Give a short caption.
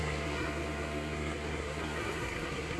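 Heavy site machinery engine running steadily at a constant speed: a low, even drone with a few held hum tones above it.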